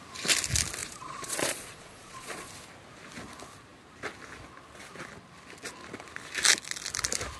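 Footsteps crunching on dry dirt and gravel at an uneven pace, with a few louder scuffs, loudest near the start and again near the end. A brief high trill sounds right at the start and again about half a second in.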